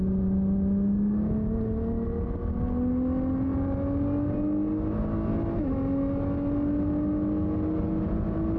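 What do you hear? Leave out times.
Nissan GT-R SpecV's twin-turbo V6 heard from inside the cabin while accelerating hard, its pitch climbing through each gear and dropping sharply at gear changes several times, over steady tyre and road rumble.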